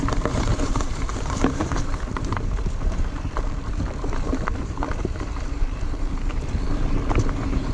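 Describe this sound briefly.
Mountain bike riding fast over a dirt forest singletrack: wind rushing over the microphone and tyre noise on dirt and leaves, with frequent short clicks and rattles from the bike over bumps.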